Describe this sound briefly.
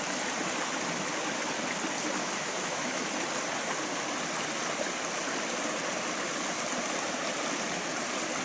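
Shallow rocky forest stream flowing over small cascades, a steady, even wash of water sound.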